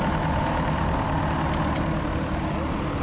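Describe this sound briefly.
Vintage Fordson tractor engine running steadily under load as it pulls a plough, with a faint mix of voices.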